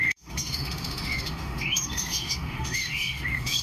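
A caged flock of Fischer's lovebirds chirping, many short high chirps overlapping. The sound drops out for a moment about a third of a second in.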